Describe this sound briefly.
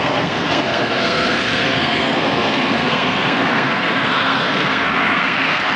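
Military jet aircraft's engine noise, a loud steady rush whose tone slowly wavers up and down as the jet flies low and slowly over the airfield.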